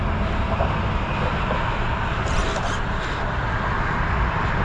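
Steady rushing noise with an uneven low rumble, typical of wind buffeting the microphone.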